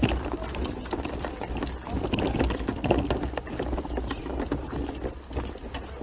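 Footsteps of several people crunching irregularly on a loose gravel and stone track, with a steady low rumble underneath.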